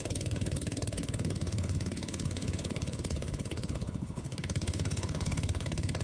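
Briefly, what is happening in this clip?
Long-tail boat engine running steadily as it tows the floating raft back to shore.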